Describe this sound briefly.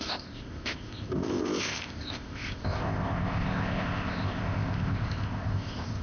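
Several dogs eating together from a shared plastic tub of wet rice: lapping, chewing and clicks against the tub.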